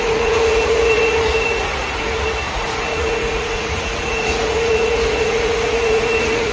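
A steady hum: one held mid-pitched tone with a fainter high tone above it, over an even hiss, dipping briefly twice.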